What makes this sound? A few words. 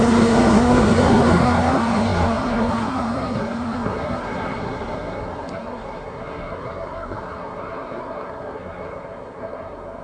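train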